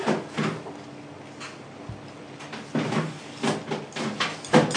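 Short wooden knocks and clunks of work at a sushi counter, two near the start and a quicker run of them in the second half, over a faint steady hum.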